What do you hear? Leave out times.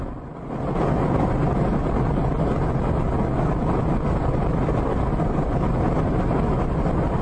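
Steady road, wind and engine noise of a moving car picked up by its dashcam.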